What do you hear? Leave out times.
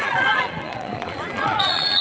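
Many overlapping voices calling out during a football play.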